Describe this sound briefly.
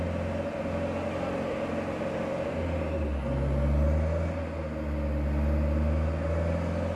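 Mitsubishi Canter light truck's diesel engine working hard under load, its pitch rising and falling several times as it climbs a slippery mud road.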